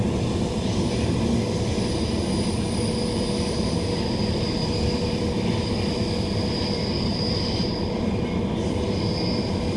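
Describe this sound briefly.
Steady running noise inside a Queensland Rail New Generation Rollingstock electric multiple unit at speed: wheels rumbling on the rails under the car.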